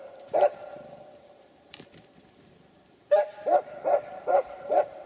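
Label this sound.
animal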